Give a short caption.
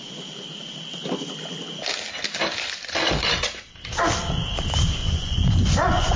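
Steaks laid on a charcoal grill's wire grate and handled with a meat fork.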